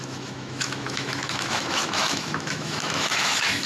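A cardboard pen box being opened and a clear plastic pen tray slid out and handled: plastic crinkling and rustling with light clicks and taps, loudest a little past three seconds in.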